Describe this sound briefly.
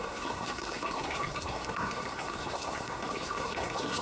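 Chicken curry gravy simmering faintly in a wide pan as a spatula stirs through it.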